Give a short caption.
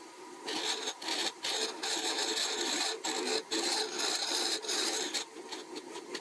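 Wood lathe spinning a magnolia blank while a bent hollowing tool scrapes out the inside of a small hollow form, with a steady faint hum underneath.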